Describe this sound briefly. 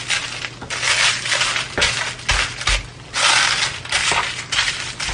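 Baking paper crinkling and rustling in quick, irregular crackles as it is folded and pressed tightly around a sandwich.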